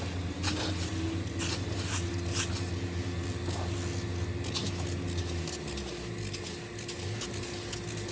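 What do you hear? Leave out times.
Upholstery extraction wand drawn across a cloth car seat, rasping over the fabric and sucking up moisture, over the steady hum of the extractor's vacuum motor.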